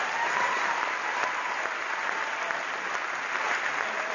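Applause from a theatre audience, with the cast on stage clapping along: steady, sustained clapping with no break.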